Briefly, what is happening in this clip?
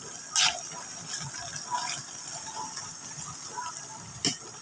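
Metal spatula knocking and scraping against an aluminium wok as noodles and vegetables are stir-fried.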